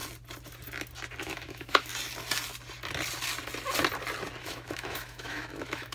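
Packaging of a boxed Pokémon trading-card and figure set being opened by hand: irregular rustling and crinkling with a few sharp clicks, the loudest about one and a half seconds in.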